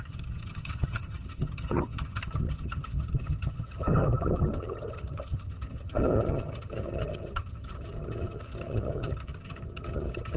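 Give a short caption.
Underwater ambience picked up through a camera housing: a dense crackle of tiny clicks over a low water rumble.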